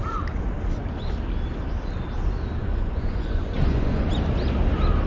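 Outdoor riverside ambience: a steady low background rumble with small birds chirping briefly now and then, several chirps close together about four seconds in.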